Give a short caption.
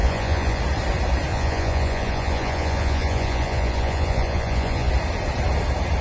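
Long, heavy coal freight train running through at speed.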